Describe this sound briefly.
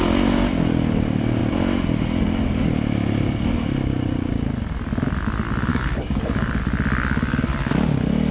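Yamaha YZ450F motocross bike's four-stroke single-cylinder engine, revving up and rolling off again and again as it is ridden hard along the track, heard from the rider's helmet with wind rushing over the microphone.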